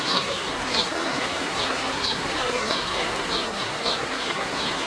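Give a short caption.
Steady rush of running water from a stream or small waterfall. Birds chirp over it.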